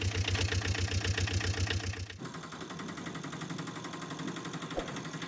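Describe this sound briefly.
Engine running with a fast, even, heavy chugging beat.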